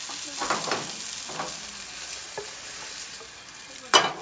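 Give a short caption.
Seafood pajeon frying in oil in a nonstick pan on a gas burner, a steady sizzle. About five short, louder knocks and scrapes come as the pan is shaken and worked on the burner.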